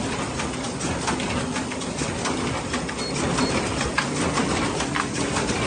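KAS 465HS envelope inserter running in production, set to about 3,060 envelopes an hour: a steady mechanical clatter of feeders and collating track with a low hum and many quick clicks.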